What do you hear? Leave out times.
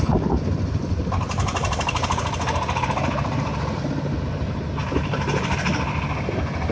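Engine of a self-propelled corn sheller running at road speed, with a fast, even knock.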